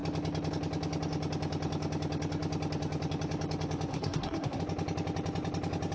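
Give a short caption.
Motorboat engine running steadily while the boat is under way: an even, rapid pulsing hum of several steady tones.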